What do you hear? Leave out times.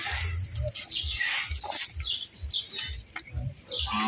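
A white humped zebu ox lowing.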